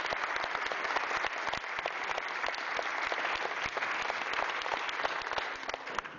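Audience applauding: dense, sustained clapping from many hands that thins out and fades near the end.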